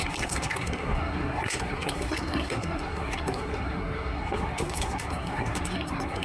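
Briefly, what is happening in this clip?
White duck dabbling its bill in shallow water in a plastic tub while feeding on live loaches.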